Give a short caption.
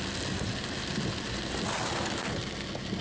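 Road noise inside a moving car on a wet road: a steady hiss with a low hum underneath, broken by a few short knocks.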